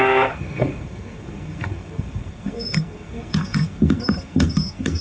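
Buttons pressed on a Zipato mini keypad: about six quick presses in the last three seconds, each a click with a short high beep. A loud pitched sound carrying over from before cuts off about half a second in.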